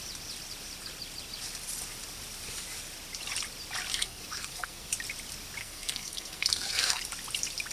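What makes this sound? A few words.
water splashing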